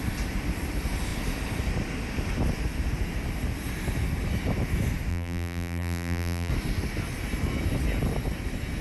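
Loud, steady aircraft engine noise on an airport apron, with gusting wind buffeting the microphone.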